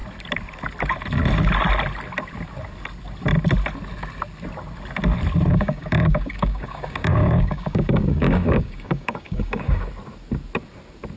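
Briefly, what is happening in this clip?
Kayak on choppy water: irregular sloshing and slapping of waves against the hull close to the deck, with scattered sharp splashes.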